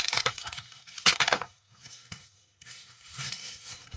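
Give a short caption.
Plastic wrapping and bubble wrap crinkling and rustling in irregular bursts as a wrapped package is handled and lifted out of a cardboard box.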